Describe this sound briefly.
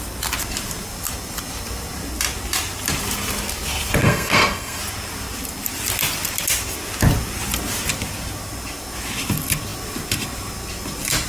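Irregular small clicks and taps from handling the opened BQ Aquaris X Pro's internals: flex cables and their connectors being pressed and lifted on the mainboard.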